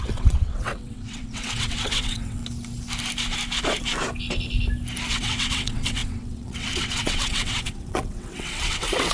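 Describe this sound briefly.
A baitcasting reel being cranked as a topwater bait is retrieved across the pond. It comes as short, irregular bursts of sound over a faint steady hum.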